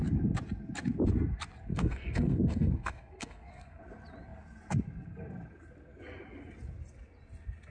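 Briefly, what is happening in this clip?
Spade blade chopping repeatedly into stony soil at the bottom of a planting hole, loosening it.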